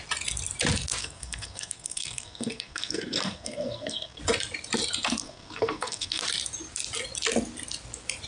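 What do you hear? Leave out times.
Small wild birds pecking and cracking seed at a feeder close to the microphone: irregular quick clicks and taps.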